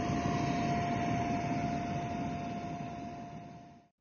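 Aircraft turbine engine running steadily: a rushing roar with a single high whine held on one note. It fades away toward the end.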